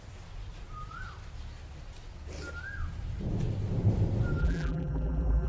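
A bird calling a short whistled note that rises and then falls, four times at an even pace of about one every two seconds. A low rumble swells in underneath from about halfway through.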